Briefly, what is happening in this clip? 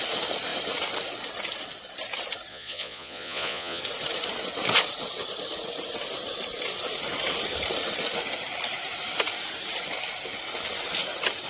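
Radio-controlled 4x4 model trucks driving over gravel: a steady hissing whir of small motors and tyres, with a few faint rising and falling whines and scattered sharp clicks.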